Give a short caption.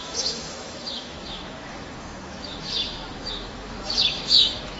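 Birds chirping in short, irregular calls, over a steady low background.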